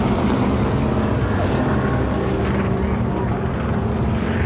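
NASCAR stock cars' V8 engines running on the oval, a loud steady drone with no break.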